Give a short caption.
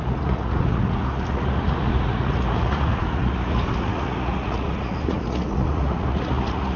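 Steady wind rumble on the microphone with choppy water slapping around an inflatable boat.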